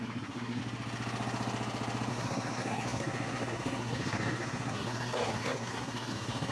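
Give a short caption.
Small gasoline engine of a Frontier OS23 portable band sawmill idling steadily, with an even pulsing note.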